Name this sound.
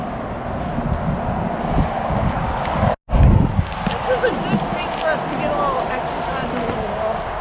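car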